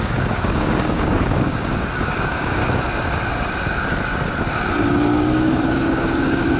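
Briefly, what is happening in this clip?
Kawasaki KDX200SR single-cylinder two-stroke dirt bike engine revving under acceleration while riding, its note climbing again and again as the throttle is opened, with drops in between, over a steady rushing noise.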